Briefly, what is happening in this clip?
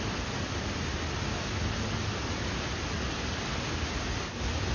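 Large public fountain: water jets falling into the basin and a cascade spilling over its rim, a steady rushing splash.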